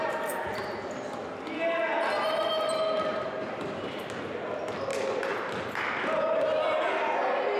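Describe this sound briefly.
A basketball dribbled on a hardwood gym floor during live play, with spectators and players yelling, echoing in a large gym.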